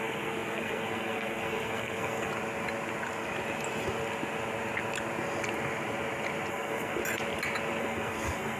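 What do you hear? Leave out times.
Eating noodle soup: faint chewing over a steady hum.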